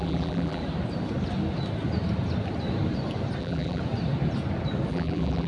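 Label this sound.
bird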